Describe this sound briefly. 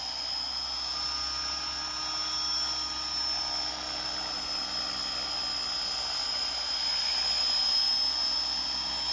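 Align T-Rex 500 electric RC helicopter flying low, its Scorpion brushless motor and rotor head giving a steady high whine.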